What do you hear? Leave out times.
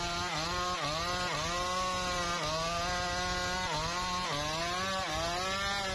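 Stihl MS 381 two-stroke chainsaw at high revs cutting through a tree trunk, its pitch sagging and recovering under load.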